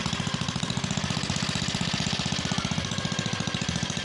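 Small engine running steadily with a fast, even beat.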